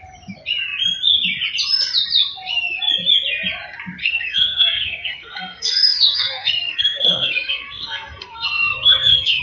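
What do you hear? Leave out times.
Small birds chirping in a rapid, almost unbroken string of short high notes.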